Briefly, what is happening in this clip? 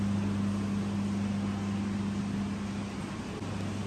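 Hypermarket room tone.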